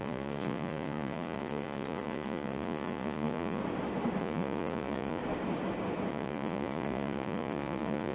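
Running noise of a Nagoya Municipal Subway 3050-series train heard from inside the car while it travels between stations: a steady rumble of wheels on rail with no let-up.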